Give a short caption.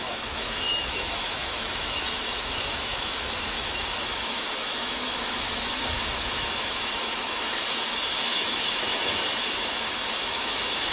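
Steady running noise of a railway carriage rolling along the track, heard from the carriage window, with wind gusting on the microphone.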